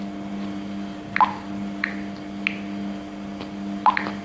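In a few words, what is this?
phone notification sound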